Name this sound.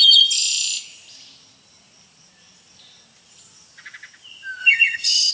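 songbird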